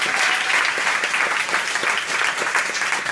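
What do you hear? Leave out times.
Audience applauding: many hands clapping steadily.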